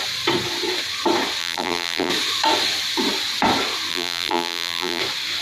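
Prawns sizzling in a little oil in a non-stick frying pan as they are fried dry, stirred with a black spatula that scrapes and taps against the pan in uneven strokes, a little under two a second.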